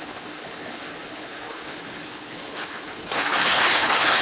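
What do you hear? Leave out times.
Compressed air from paint-spraying equipment hissing steadily.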